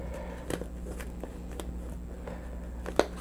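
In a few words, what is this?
shrink wrap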